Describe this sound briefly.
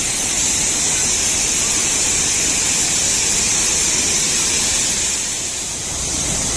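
A large waterfall in flood.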